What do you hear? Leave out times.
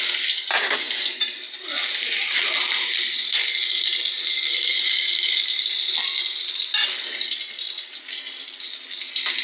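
Sliced red onion and garlic sizzling in hot oil in an aluminium pan.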